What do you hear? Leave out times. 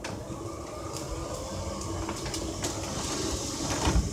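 A passing vehicle.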